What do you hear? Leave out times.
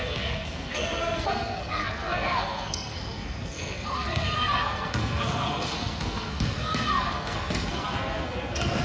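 Basketball being dribbled on a hardwood-style gym court amid players' shouts and sneaker squeaks during live play.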